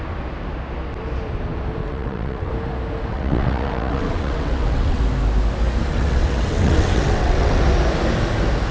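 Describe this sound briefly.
Wind buffeting the microphone while riding an electric scooter through city traffic, with a low rumble throughout.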